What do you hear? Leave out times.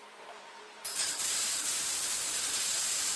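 Electric arc welding on the steel of a mower deck.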